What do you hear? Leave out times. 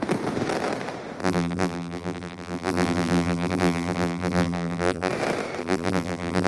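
A mascletà: ground firecrackers (masclets) and bangers going off in a dense, unbroken barrage of rapid bangs.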